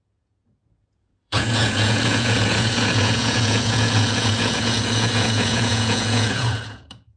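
Electric hand blender motor on its chopper-bowl attachment, grinding orange pieces into pulpy juice. It starts suddenly about one and a half seconds in, runs at a steady high speed for about five seconds, then stops and spins down.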